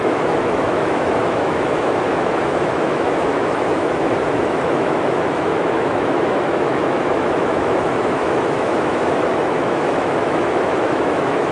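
A steady, even rushing noise, unchanging throughout, with no distinct events or pitch.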